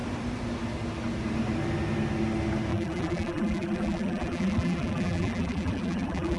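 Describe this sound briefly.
Mercedes-Benz Citaro O530 bus's OM 457 inline-six diesel under full-throttle kickdown, heard from inside the cabin.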